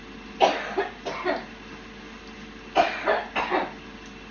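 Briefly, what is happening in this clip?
A woman coughing in two short fits of about three coughs each, set off by smoke from hot frying oil.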